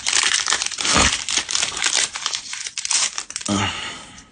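A foil Yu-Gi-Oh booster pack being torn open and crinkled by hand: a dense run of crackling and tearing for about three and a half seconds, which then stops.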